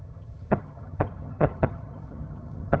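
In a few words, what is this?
shotgun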